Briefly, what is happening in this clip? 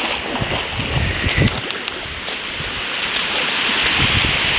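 Creek water running steadily over sandstone slabs and small cascades, with three brief dropouts where the sound cuts out.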